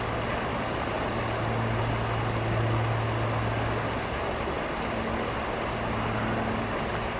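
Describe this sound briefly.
Steady rush of shallow river water flowing over stones, under a low hum that swells and fades several times.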